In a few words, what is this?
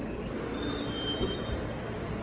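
subway train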